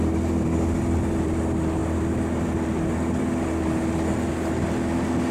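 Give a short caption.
Small fishing boat's outboard motor running steadily at cruising speed: a constant engine drone with wind and rushing water mixed in.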